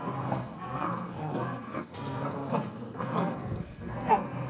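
Several Belgian Malinois and German Shepherd puppies growling together as they bite and tug at a mop head. The growling is continuous and rasping, and gets louder twice near the end.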